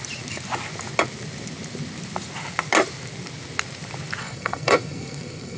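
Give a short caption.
Boiled eggs frying in hot oil in a pan over a campfire.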